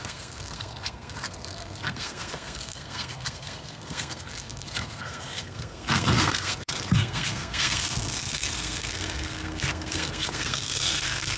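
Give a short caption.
Metal parts of an old saw's housing being dismantled by hand: scattered clinks and knocks, a few of them sharp.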